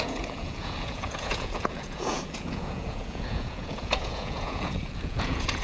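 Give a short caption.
Yeti SB150 full-suspension mountain bike descending dry dirt singletrack: a steady rush of tyre and trail noise, broken by frequent sharp clatters and knocks as the bike rattles over rocks and bumps, with wind on the microphone.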